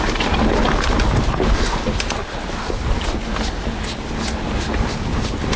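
Mountain bike rolling down a dirt singletrack: steady tyre and trail rumble with scattered sharp knocks and rattles as the bike goes over roots and rocks.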